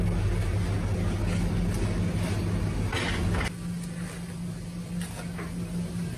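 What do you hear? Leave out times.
Steady low hum of a commercial kitchen.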